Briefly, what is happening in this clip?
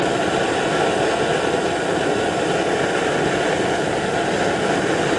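Vintage brass kerosene pressure stove burning with a steady rushing noise under a glass kettle, the water in it bubbling toward the boil.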